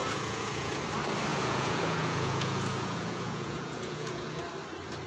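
Road traffic: a passing motor vehicle's engine and tyre noise, swelling about two seconds in and then slowly fading away.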